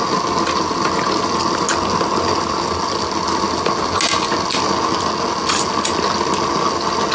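Close-up eating sounds from a woman biting into and chewing a nori-wrapped sushi roll: a few short sharp clicks and smacks, the strongest about four seconds in, over a faint steady hum.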